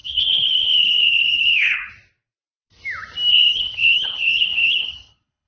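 Common iora (cipoh) singing: one long high whistle held for about a second and a half, ending in a downward slur, then after a pause a short falling note and four quick clipped notes, each with an upward flick.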